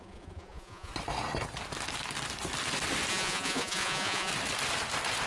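Clear plastic sheeting crinkling and crackling as it is handled. The sound starts about half a second in, grows louder, and cuts off abruptly near the end.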